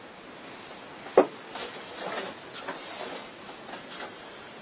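Hand work with small objects at a workbench: one sharp knock about one and a half seconds in, then a few seconds of light, irregular clicks and scraping.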